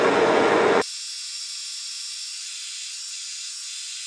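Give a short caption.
Metal lathe running with its chuck spinning, taking a very light finishing pass on a shaft: a steady machine hum with a held tone.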